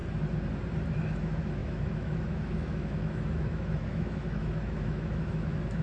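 Steady low hum of room background noise, even throughout, with no distinct events.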